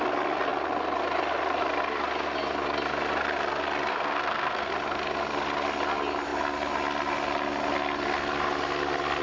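BK-117 twin-turbine helicopter flying a display overhead: steady rotor and engine noise with a constant hum of tones, holding at an even level throughout.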